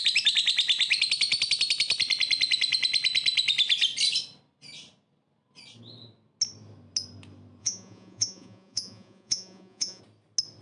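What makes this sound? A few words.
lovebird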